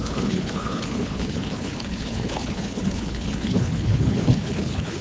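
Distant thunder from an intense thunderstorm rumbling on and on, swelling about four seconds in, under a steady hiss of rain.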